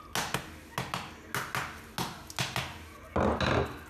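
Hammer striking the hard shell of a whole coconut held in the hand, cracking it open: about ten sharp knocks, often in quick pairs, then a longer, louder clatter near the end.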